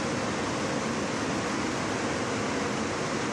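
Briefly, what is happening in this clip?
Ten-colour rotogravure printing press running: a loud, steady machine and air rush with a faint steady hum underneath, unchanging throughout.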